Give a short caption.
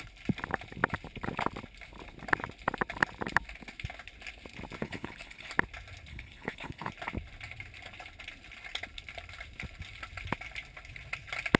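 Underwater sound picked up through a GoPro's waterproof housing.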